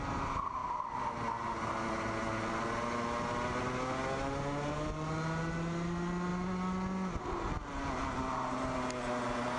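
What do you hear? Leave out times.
Racing kart engine at full load on track.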